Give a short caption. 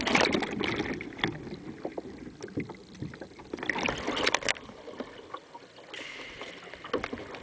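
Water splashing and sloshing around a kayak in an indoor pool as it is heeled over and paddled.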